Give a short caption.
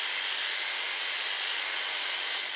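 Electric rotary hammer with a chisel bit hammering continuously into an old brick wall, chipping out brick.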